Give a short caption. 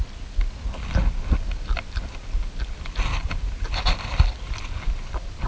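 Close handling noise in a small boat: a run of clicks, scrapes and rustles.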